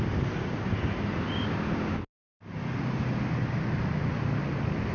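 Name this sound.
train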